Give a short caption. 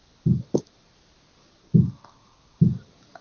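About seven short, irregular low thumps and clicks coming over a video-call audio feed, uneven in spacing and loudness.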